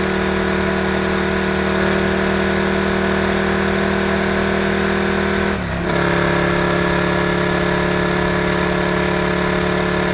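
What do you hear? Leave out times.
Motorcycle engine running steadily at cruising speed, with wind and road noise on the exposed camera.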